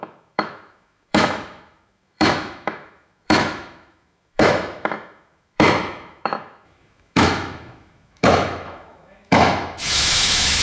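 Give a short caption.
A hammer striking fastenings in wooden deck planking: a few light taps.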